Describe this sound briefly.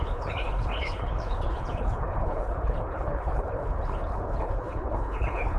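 Small songbirds chirping in quick runs of short, high notes, coming in clusters on and off, over a steady low outdoor rumble.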